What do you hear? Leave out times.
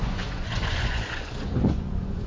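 Toyota Tundra pickup rolling along a rough dirt trail: a steady low engine and tyre rumble with wind buffeting the microphone.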